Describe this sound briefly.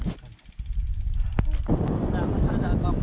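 Wind rushing over a handheld camera's microphone on a moving bicycle.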